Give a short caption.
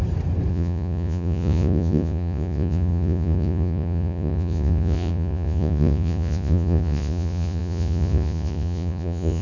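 Inside a JR Central 383-series electric limited-express car while the train runs: a steady low rumble of wheels on rail, with a few short knocks from the track.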